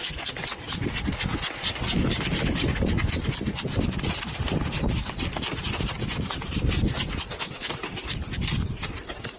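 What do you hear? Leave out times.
Dense crisp crackling and snapping of tough artichoke bracts being cut and stripped with a knife, with irregular low thumps of handling or wind on the microphone.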